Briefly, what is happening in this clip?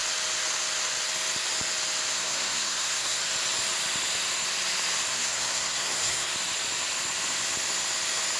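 Handheld electric angle grinder with a white disc running steadily with a constant motor whine, grinding and smoothing a small metal part held against the disc.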